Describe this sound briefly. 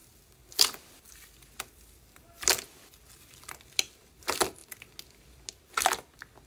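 Soft, thick purple pudding slime squeezed and pressed by hand, giving sharp popping clicks.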